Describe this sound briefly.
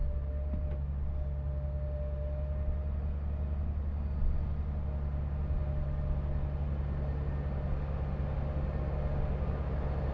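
Diesel engine of a heavy multi-axle mobile crane truck running as it drives up and passes close by.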